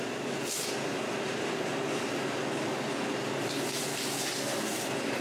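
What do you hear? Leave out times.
The walk-in cooler's refrigeration unit runs with a steady hum.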